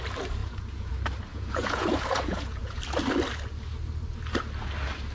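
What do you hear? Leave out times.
Hooked rainbow trout thrashing at the pond surface.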